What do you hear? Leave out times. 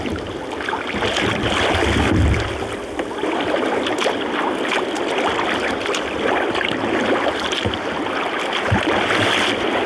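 Water splashing and lapping against a sea kayak's hull as it is paddled through choppy sea.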